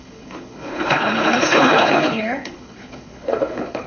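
The glass base of a tall Christmas-bulb topiary scraping as it is slid across a granite countertop, a rough grinding sound lasting about a second and a half and starting about a second in.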